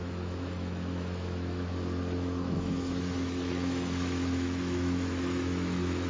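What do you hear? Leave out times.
Motorboat engine running steadily at speed, its hum holding one pitch, over the rush of water along the hull.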